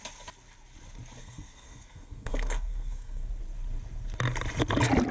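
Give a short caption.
Sea water sloshing and splashing around a small dive boat.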